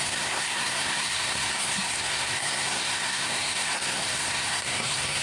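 Leafy greens sizzling in an aluminium wok over a wood fire: a steady hiss with small crackles, and a few clinks of the spatula on the wok near the end.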